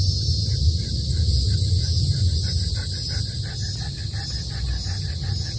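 Chorus of insects singing in the garden: a steady high buzzing that swells and fades in slow waves, over a low rumble. About one and a half seconds in, a fast repeated chirping joins it, about five chirps a second.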